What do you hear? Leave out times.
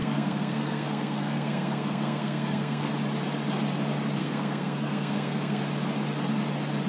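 Steady low hum over an even hiss, with no change in level or pitch.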